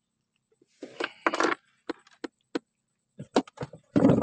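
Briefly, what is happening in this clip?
Handling of a freshly caught fish and fishing tackle: scattered light knocks and clicks in irregular clusters.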